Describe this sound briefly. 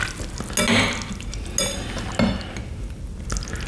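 Metal tongs and chopsticks clinking against ceramic plates and bowls while saucy bibim noodles and steamed dumplings are served, about eight sharp clinks scattered among soft wet sounds of noodles being lifted and dropped.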